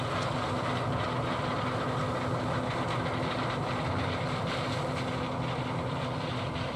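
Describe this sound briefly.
John Deere 9570 STS combine running under load while harvesting corn: a steady drone of engine and threshing machinery.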